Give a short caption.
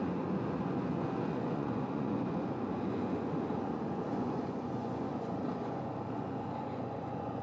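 Motorcycle engine running steadily while riding.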